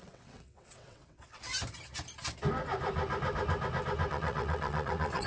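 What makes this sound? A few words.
car starter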